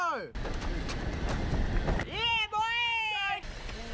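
A small van rolling along the road as men push it by hand, with a steady low rumbling noise of wind and rolling. A man's voice gives a falling whoop at the very start and a long drawn-out shout in the middle.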